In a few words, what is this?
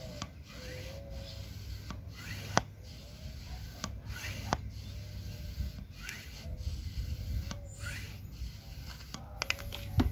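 handling noise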